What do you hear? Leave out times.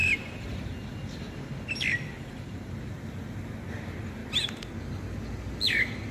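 Starling calling from an overhead wire in short clusters of sharp, falling whistled notes.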